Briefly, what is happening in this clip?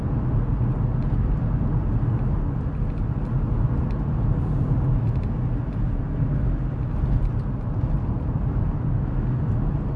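Steady low road and engine rumble heard from inside a vehicle's cabin while driving.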